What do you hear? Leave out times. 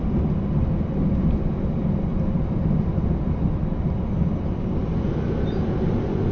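Running sound inside the passenger cabin of a JR Hokkaido 789 series 1000 electric train: a steady rumble of wheels on rails and the car body.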